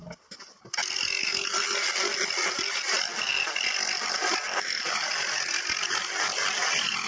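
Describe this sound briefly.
Electric jigsaw sawing through plywood in long steady runs.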